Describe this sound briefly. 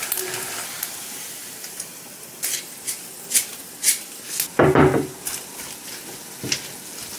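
Chopsticks and a wooden spoon clinking and scraping against a glass mixing bowl as rice is mixed with seasoned vegetables. There are scattered sharp knocks.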